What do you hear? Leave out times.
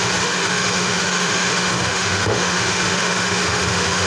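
Steady radio static hiss with a low hum from a homemade crystal radio played through a guitar amp, as its variable tuning capacitor is slowly turned in search of signals.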